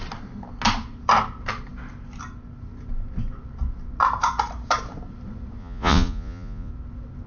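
Hockey trading card packs and cards being handled: scattered clicks, taps and short rustles of card stock and wrappers, with the loudest tap about six seconds in.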